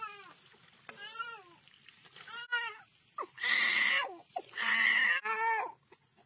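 A baby crying: a series of short wails that rise and fall in pitch, about one a second, with two longer, louder, harsher cries about halfway through.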